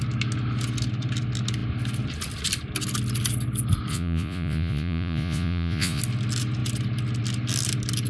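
Small clicks and light scraping as 3D puzzle pieces are handled and pushed into place on a model ship's mast. A steady low hum from an unseen machine runs underneath.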